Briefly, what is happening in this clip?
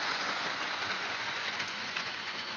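Hornby OO-gauge Coronation Scot model trains running around the layout track, a continuous rattling whirr of motors and wheels on rail that swells and fades several times as the trains pass close by.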